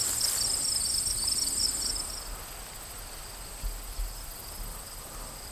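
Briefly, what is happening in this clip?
Insects chirping steadily in high, pulsing tones over a field.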